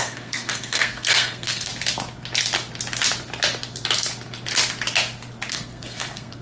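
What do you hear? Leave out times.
Foil wrapper of a Pokémon Evolutions booster pack crinkling and crackling in irregular bursts as both hands grip and tug at its top seal, struggling to tear it open.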